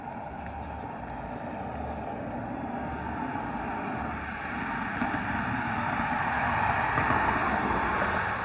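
A car approaching and passing on a concrete highway, its tyre noise building steadily and loudest about seven and a half seconds in, then easing off.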